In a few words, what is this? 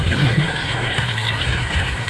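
knife sharpening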